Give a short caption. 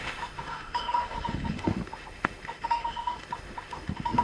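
Livestock bells on a flock of sheep or goats ringing continuously in uneven pulses, with short rustles and clicks from dry brush and grass.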